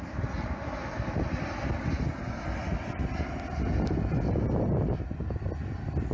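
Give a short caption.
Jet airliner's engines rumbling steadily as it flies low overhead, with a faint whine above the rumble early on, and wind buffeting the microphone.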